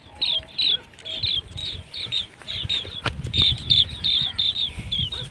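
Goats browsing dry desert shrubs close by: low rustling, crunching and steps that grow louder from about halfway, with one sharp click. Over this a small bird chirps repeatedly in short high notes, about three a second.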